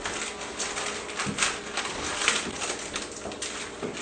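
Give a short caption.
Plastic zip bag crinkling in uneven bursts as it is squeezed and shaken to work powder out through a small hole in it.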